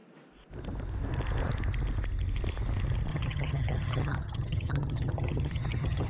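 Heavy wind buffeting on the microphone of a camera on a motorcycle riding at speed in bad weather. It cuts in suddenly about half a second in and stays loud and rumbling, with a constant crackle.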